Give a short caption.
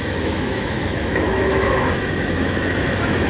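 Steady low rumbling background noise of a busy indoor play centre, with no single distinct event standing out.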